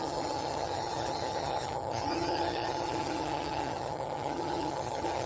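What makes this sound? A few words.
RC excavator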